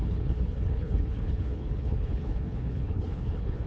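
Camper van on the move, heard from inside the cab: a steady low rumble of engine and road noise.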